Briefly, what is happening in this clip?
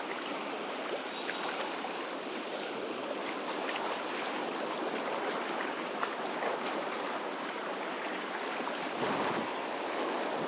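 Small waves washing and lapping over a shallow rocky shore as a steady noisy wash, with a few small splashes.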